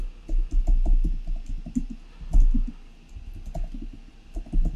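Typing on a computer keyboard: a run of irregular, fairly quiet key clicks.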